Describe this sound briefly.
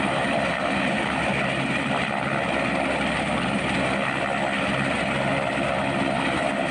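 Airbus H125 helicopter's single turboshaft engine and main rotor running steadily at close range.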